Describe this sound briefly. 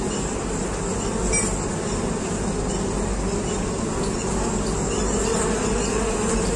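Western honey bees (Apis mellifera) buzzing at a hive entrance: a steady hum of many beating wings.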